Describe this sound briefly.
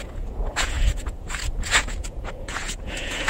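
Footsteps on ground strewn with dead leaves and grass, an irregular series of soft crunching steps, over a low rumble.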